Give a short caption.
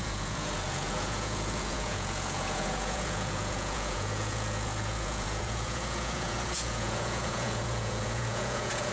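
Unimog truck's diesel engine running as it drives over the off-road trial course, its revs rising and falling.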